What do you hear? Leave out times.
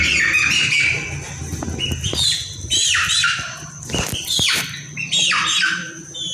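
Young chickens peeping over and over.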